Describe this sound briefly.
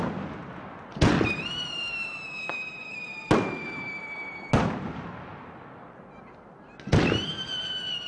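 Fireworks launched and bursting at very close range.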